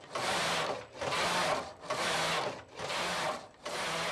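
Domestic flatbed knitting machine, its carriage pushed by hand back and forth across the needle bed: a whirring rush with each pass, about one pass a second, with short breaks as it reverses.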